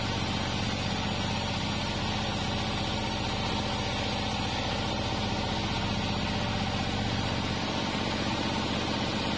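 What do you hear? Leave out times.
Sawmill band saw running steadily while a cananga log is fed through the blade, a continuous machine drone with a low hum that drops and comes back a few times.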